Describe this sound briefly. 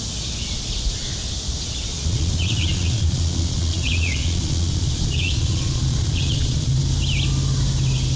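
Outdoor summer ambience: a steady, high-pitched insect chorus.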